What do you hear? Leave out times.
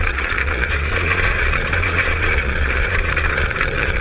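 Manco Helix 150 go-kart's 150 cc four-stroke engine running steadily while the kart is driven along, heard close up from on board.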